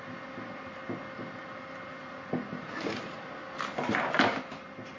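A 15 kg plastic spool of MIG welding wire being pushed onto the welder's spool spindle: scattered knocks and scrapes of plastic against the hub and sheet-metal housing, busiest and loudest about four seconds in. A steady hum runs underneath.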